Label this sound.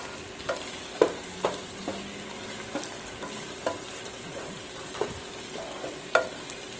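frying food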